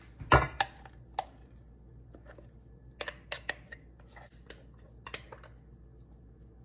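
Kitchen utensil and mixing bowl knocking and scraping as thick batter is poured and scraped into a baking dish: one dull knock about half a second in, then scattered light clicks and scrapes.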